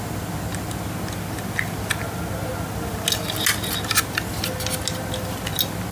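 Small sharp clicks and taps of plastic and diecast toy parts as a Hot Wheels Retro Rig transport truck is handled in the fingers. They come sparsely at first and thicker from about halfway on, over a faint steady hum.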